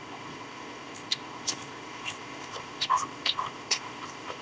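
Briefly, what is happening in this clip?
Close-miked eating sounds.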